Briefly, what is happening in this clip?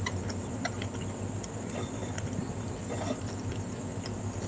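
Close-up chewing of a soft burger bun, with small wet mouth clicks scattered throughout, over a steady low electrical hum.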